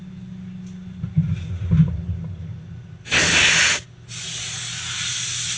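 Low hum of the lathe with a couple of knocks, then a hand-held compressed-air blow gun blasting the turned part and chuck: a short burst a little under three and a half seconds in, then, after a brief pause, a longer steady hissing blast.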